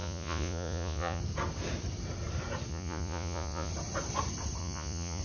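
Five-month-old Deutsch Drahthaar (German wirehaired pointer) puppy panting quietly, a run of short breaths a few a second.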